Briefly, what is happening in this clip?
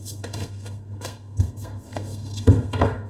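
Hand-shuffling a deck of Light Seers Tarot cards: a continuous run of soft card clicks and riffles.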